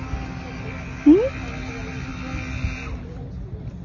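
A steady buzzing hum with several pitches that cuts out about three seconds in, over a low rumble. About a second in, the loudest moment: a toddler's short rising vocal sound.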